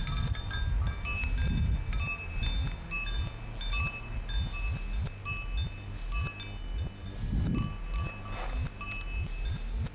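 Wind chime made from salvaged hard drive platters and computer parts, struck irregularly by the wind, each hit leaving clear high metallic tones ringing on. Low wind rumble on the microphone lies underneath and swells twice.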